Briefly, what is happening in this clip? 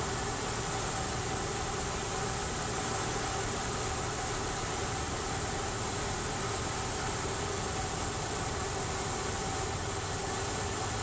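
Tecnam P2002 Sierra's Rotax 912 four-cylinder engine and propeller droning steadily in cruise flight, heard inside the cockpit, with a constant low hum under a wash of airflow noise.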